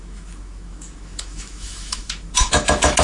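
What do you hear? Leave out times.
Baking paper crinkling and a utensil scraping and clicking against a plastic mixing bowl as thick batter is scraped out into a paper-lined baking pan. The handling comes in spells.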